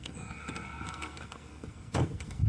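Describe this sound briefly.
Small plastic clicks and taps as a plastic door-trim piece is worked into place.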